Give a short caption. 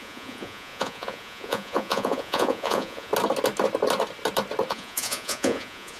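Hand socket ratchet clicking in quick runs while turning a screw inside a car's tailgate panel. A few separate knocks of the tool come first.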